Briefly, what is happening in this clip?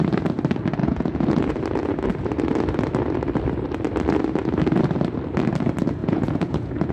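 Aerial fireworks display.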